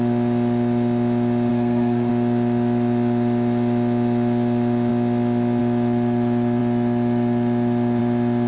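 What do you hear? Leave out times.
Steady electrical hum of medium-voltage substation equipment: one low tone with a stack of evenly spaced overtones, typical of mains hum from energised switchgear and transformer.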